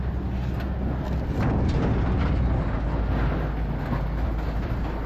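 A vehicle engine running steadily, with a few short knocks and clatters, the loudest about one and a half seconds in.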